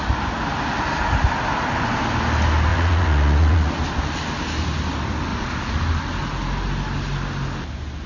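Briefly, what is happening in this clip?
Traffic on a wet road.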